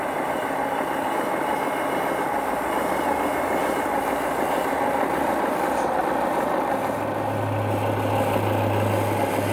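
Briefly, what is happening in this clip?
HG P802 radio-controlled 8x8 truck running slowly under load, towing a lowboy trailer with an RC bulldozer on it. Its motor and drivetrain give a steady mechanical running sound that grows slowly louder as it comes closer.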